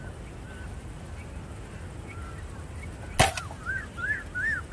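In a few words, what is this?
air rifle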